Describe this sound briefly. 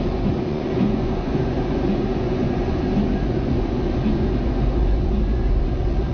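A Jeep's engine and road noise heard from inside the cabin while driving: a steady low rumble.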